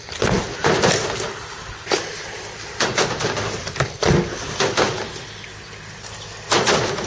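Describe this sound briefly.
Caster board on a plywood quarter pipe: wheels rolling and rattling on the wood.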